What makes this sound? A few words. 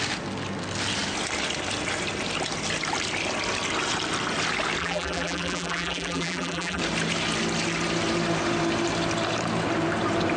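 running water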